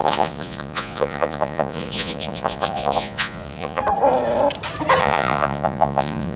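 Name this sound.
rooster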